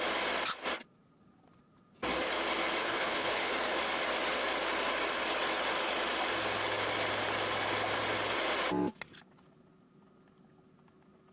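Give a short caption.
Milling machine running with an end mill cutting aluminium: a steady whir and cutting hiss with a few sharp ticks.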